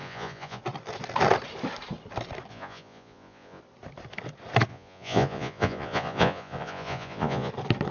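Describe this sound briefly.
A cardboard Funko Pop box and its clear plastic window packaging being opened and handled by hand: irregular scraping, rustling and tapping.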